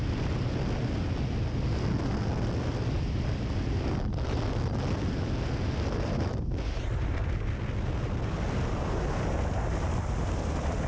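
Loud wind buffeting the camera's microphone from the fast airflow of a tandem paraglider turning through a SAT. It is steady throughout, with two brief dips about four and six seconds in.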